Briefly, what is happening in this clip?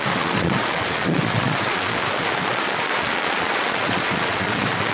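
Mountain stream rushing steadily over rocks through shallow riffles.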